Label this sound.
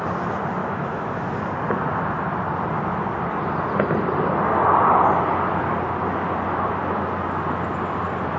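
freight train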